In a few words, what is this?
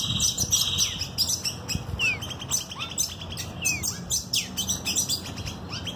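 bird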